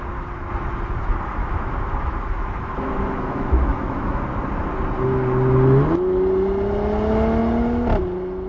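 Mercedes-AMG GLC 43's 3.0-litre biturbo V6 under way, its engine note steady at first beneath road and tyre noise. About six seconds in the revs rise, drop suddenly at an automatic upshift near the end, then climb again.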